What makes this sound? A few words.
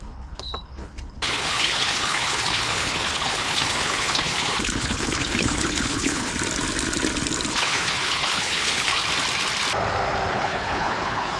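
pouring water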